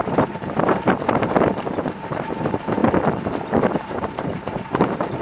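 Hooves of harness horses striking a dirt track at a jog, heard close up as a continuous, uneven patter of hoofbeats from several horses.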